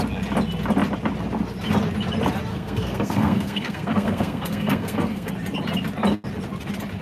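Safari ride truck driving along a rough dirt road: a steady engine hum with frequent knocks and rattles from the vehicle. The sound cuts out for a moment near the end.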